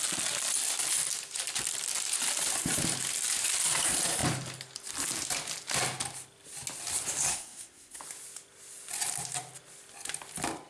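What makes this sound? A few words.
cardboard box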